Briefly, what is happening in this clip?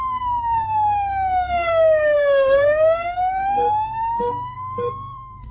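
A siren wailing.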